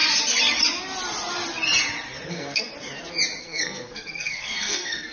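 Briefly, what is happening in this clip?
Rainbow lorikeets calling at close range.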